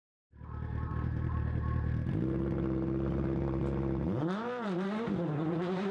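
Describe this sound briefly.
Turbocharged four-cylinder boxer engine of a 610 hp Subaru Impreza GC8 hillclimb car.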